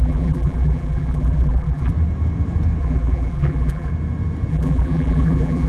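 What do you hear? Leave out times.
Airbus A319-100 jet engines and airflow heard inside the cabin during the climb-out after takeoff: a steady low rumble with a few faint steady high tones above it.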